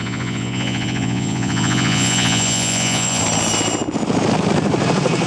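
Mil Mi-2 helicopter's twin turboshaft engines and main rotor in a low fly-by, growing louder with a steady high turbine whine over the rotor hum. About four seconds in the sound changes suddenly: the whine drops away and the rotor sound turns rough and choppy.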